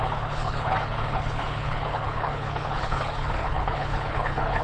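A large engine idling steadily with a low, even hum.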